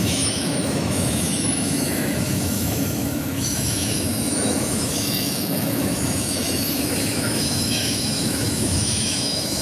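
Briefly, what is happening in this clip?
Intermodal freight train cars rolling past: a steady, loud rumble of wheels on rail, with high-pitched wheel squeal running over it.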